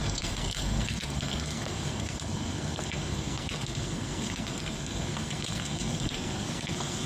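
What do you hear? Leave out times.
Hail falling: many small hailstones striking hard surfaces as a dense, irregular patter of sharp clicks over a steady hiss.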